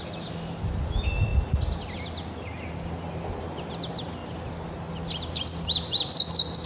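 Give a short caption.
Indigo bunting singing.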